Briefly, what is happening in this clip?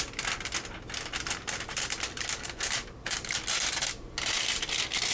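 Clear plastic packaging and card-backed pins being handled: irregular crinkling of plastic with many light clicks and taps.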